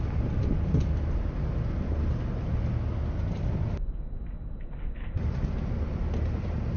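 A fishing boat's motor running with a steady low rumble.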